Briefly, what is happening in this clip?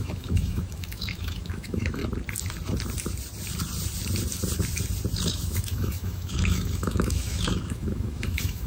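Male calico cat purring faintly in a steady low rumble while hands rub its cheeks and head, with a soft rustle of fur.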